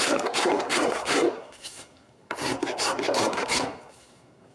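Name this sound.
carving tool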